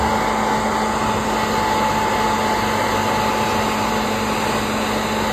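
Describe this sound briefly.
Handheld hair dryer running steadily on a wet puppy's coat: an even rush of blown air with a steady motor hum underneath.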